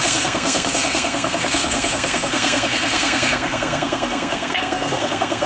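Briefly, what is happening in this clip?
A small engine idling steadily with an even rapid pulse.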